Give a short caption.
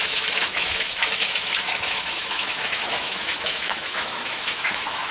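Water falling and dripping from a wet sandstone overhang onto rock and ice: a steady, rain-like hiss with many separate drops splashing.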